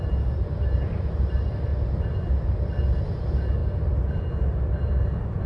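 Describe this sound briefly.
A loud hiss of air venting.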